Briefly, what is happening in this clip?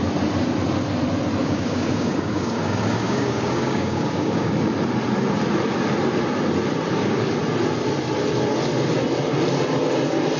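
A field of UMP dirt modified race cars racing, their V8 engines running hard together in one continuous loud drone.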